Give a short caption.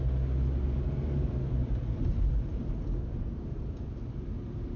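A car driving, a steady low rumble of engine and tyres on the road that swells and eases.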